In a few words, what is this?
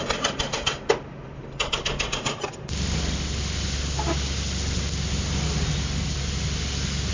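machinery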